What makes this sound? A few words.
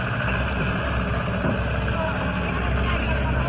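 skid steer loader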